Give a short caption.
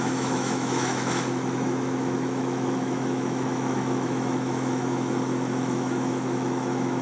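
Heavy tree-service equipment engines running steadily: the grapple crane truck and wood chipper at work.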